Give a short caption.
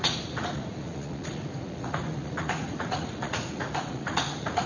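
Table tennis rallying.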